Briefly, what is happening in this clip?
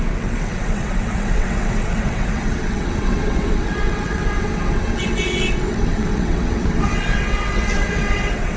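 Tram running along its track, heard from inside the car: a steady low rumble.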